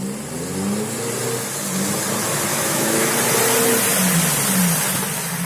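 Suzuki Grand Vitara's engine revving hard as the SUV pushes through deep mud ruts, its pitch rising and falling several times under load, with a hissing rush that swells in the middle.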